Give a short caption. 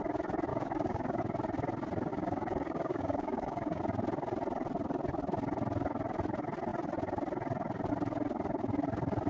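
Steady rushing noise of a moving bicycle: wind on the microphone and tyres rolling on pavement, unchanging throughout.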